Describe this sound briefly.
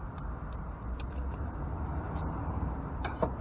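Small scattered clicks and ticks of a halogen headlight bulb and its plastic holder being handled, metal and plastic knocking together.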